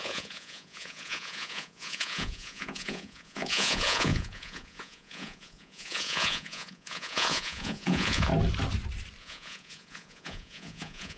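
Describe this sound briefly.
Fresh ears of corn being husked by hand.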